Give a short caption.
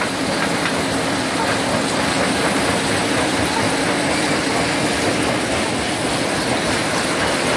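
Stone crushing plant running.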